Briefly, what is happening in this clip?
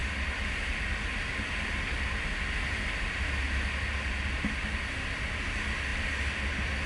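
Cruise ship under way at sea, heard from a stern balcony.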